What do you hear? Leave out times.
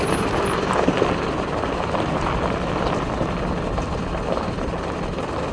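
Mercedes-Benz Vario 818 camper truck's diesel engine running as the truck crawls slowly over a rough gravel off-road track, heard from outside the vehicle.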